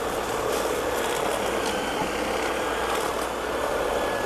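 Mammotion Yuka 2000 robot lawnmower with its sweeper kit running: a steady whir from the cutting blades and the spinning sweeper roller underneath, with a few light ticks as it picks up leaves.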